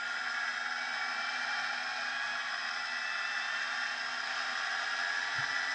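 Honda NSR50's two-stroke single-cylinder engine running at a steady speed under way, its pitch holding even and rising slightly near the end.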